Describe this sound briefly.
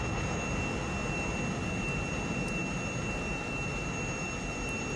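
Low rumble of a distant electric train moving off beyond the station tracks, slowly easing, with a steady high-pitched whine running under it.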